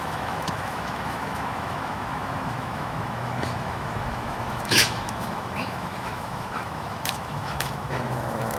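Footsteps of a person and dogs moving briskly over a grass lawn, heard as soft scattered clicks and scuffs over a steady outdoor background. There is one short, sharper sound about five seconds in.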